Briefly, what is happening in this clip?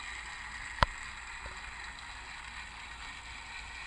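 Battery-powered TrackMaster Raul toy engine running around a plastic track, its motor and gears giving a steady whir.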